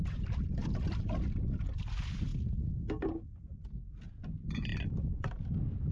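Wind rumbling on the microphone over close handling of a metal kettle and a plastic water jerrycan. Light knocks and water sloshing in the can, a clunk about halfway, and a short metallic clink about four and a half seconds in.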